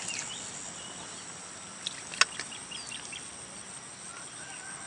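Insects droning steadily at a high pitch, with a few faint short chirps. A single sharp click about two and a half seconds in.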